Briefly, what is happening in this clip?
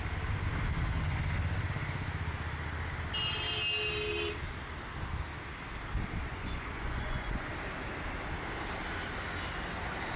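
Busy road traffic, cars and motorcycles passing in a steady rumble.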